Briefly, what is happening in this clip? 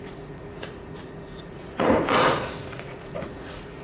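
Metal utensils and dishes clanking at a teppanyaki griddle: a handful of separate sharp clanks.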